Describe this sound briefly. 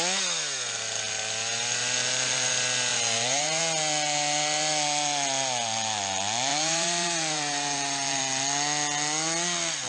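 Chainsaw cutting through a round wooden brace post.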